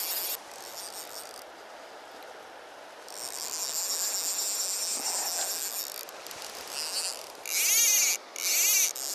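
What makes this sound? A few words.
insects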